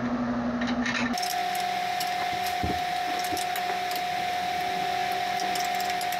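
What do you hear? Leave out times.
Scattered light metallic clinks and clicks of steel sit-up bench parts, bolts and tools being handled during assembly.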